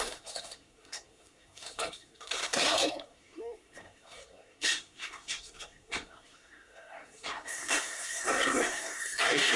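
Kitchenware being handled: a disposable aluminium foil pan and dishes clinking and knocking in a quick, irregular series, the loudest knock about two and a half seconds in. Near the end a steady hiss sets in, with voices over it.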